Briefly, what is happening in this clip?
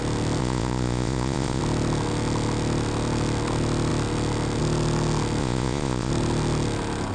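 Boat engine running at a steady low speed, a constant hum.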